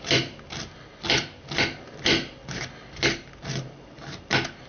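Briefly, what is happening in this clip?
Kitchen knife chopping artichoke stems into very fine pieces.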